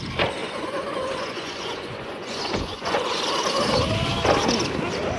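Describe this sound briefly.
Radio-controlled monster trucks racing on a dirt track: motors running and tyres on dirt.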